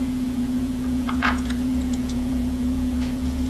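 Steady low hum with background room noise, with a brief faint sound about one and a half seconds in.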